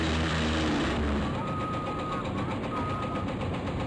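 Heavy hydraulic excavators with demolition shears breaking up a concrete overpass: diesel engines running under load over a dense, rapid clatter of concrete and steel. It swells louder for about the first second as an engine surges. Two short high squeals come near the middle.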